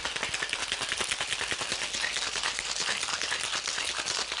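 Ice cubes being shaken hard in a metal Boston shaker tin with espresso martini ingredients: a rapid, steady rattle of ice striking the metal.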